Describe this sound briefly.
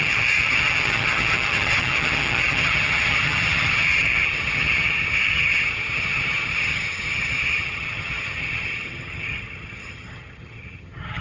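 Rushing wind noise on a helmet camera's microphone during a fast speedriding descent on skis, with skis hissing over snow.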